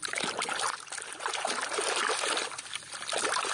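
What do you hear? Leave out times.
Water splashing and sloshing as a hand scrubs a plastic toy truck in a tub of muddy, foamy water.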